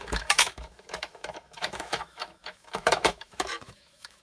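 Big Shot die-cutting machine being hand-cranked, the stacked cutting plates and die squeezing through the rollers with a run of irregular clicks and crackles that thin out near the end.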